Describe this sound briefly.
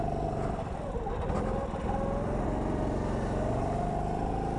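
Go-kart engine running hard.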